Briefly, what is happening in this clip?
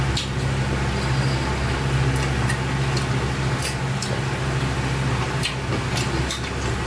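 Close-miked wet chewing and lip-smacking of people eating saucy octopus adobo and rice by hand, with many small scattered clicks over a steady low hum.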